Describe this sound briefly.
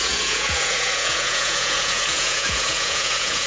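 Seasoned turkey neck pieces tipped into hot oil in a pressure cooker pot.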